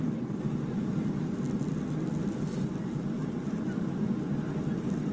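Steady low roar inside the cabin of a Boeing 737-400 in flight on approach: noise from the CFM56 turbofan engines and the airflow, heard from a window seat over the wing.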